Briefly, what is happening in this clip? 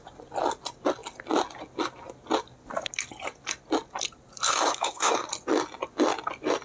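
Close-miked eating of crispy fried chicken.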